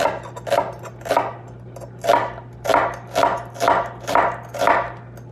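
Chef's knife slicing through an onion and striking a wooden cutting board: about ten sharp chops, roughly two a second, with a short pause about one and a half seconds in.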